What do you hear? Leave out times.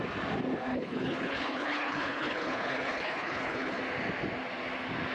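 Jet engines of a GoAir Airbus A320 airliner rolling out along the runway just after touchdown: a loud, continuous rush.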